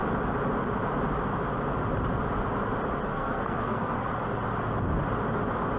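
Steady low background noise picked up by the microphone between spoken passages, with a slight swell about four and a half seconds in.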